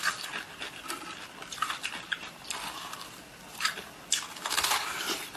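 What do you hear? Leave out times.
Close-miked biting and chewing of a block of green-coloured ice: a quick irregular run of crisp cracks and crunches.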